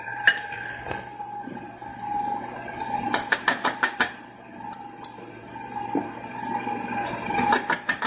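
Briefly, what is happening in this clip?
Electric stand mixer running, its beater churning a thick cream cheese batter in a stainless steel bowl. Sharp metallic clinks come against the bowl in quick clusters as the dry sugar, cocoa and flour mix is added.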